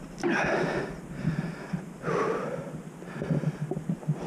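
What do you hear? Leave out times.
Heavy breathing of a climber close to the microphone, hard from the effort of scrambling.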